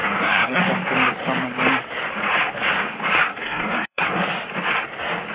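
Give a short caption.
Drain inspection camera being pushed along a pipe on its push rod.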